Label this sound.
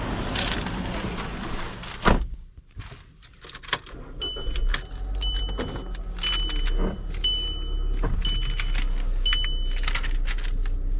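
car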